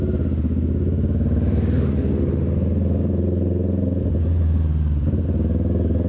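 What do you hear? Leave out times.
Motorcycle engine running at low revs, close to the onboard camera, its pitch rising and falling a little as the bike rolls along slowly in traffic.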